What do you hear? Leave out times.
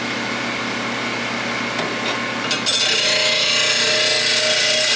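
A Honda EU2200i inverter generator and an electric bench-mounted mower blade grinder run with a steady hum.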